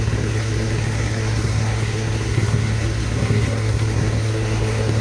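A heavy diesel engine idling steadily: an even low hum with a fast regular pulse.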